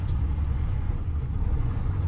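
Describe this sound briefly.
The 10.5-litre inline-six diesel of a 1998 Ford LT9513 dump truck, heard from inside the cab as the truck drives slowly along a gravel road. The engine runs at a steady, deep drone.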